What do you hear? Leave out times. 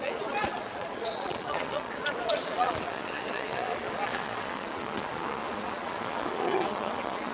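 Hard outdoor court ambience.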